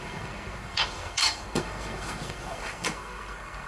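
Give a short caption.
Tools and parts being handled at a workshop bench: a handful of separate sharp knocks and clanks.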